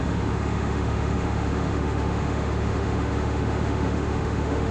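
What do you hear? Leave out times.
Motorcycle running at a steady speed, its engine hum under a steady rush of wind and road noise.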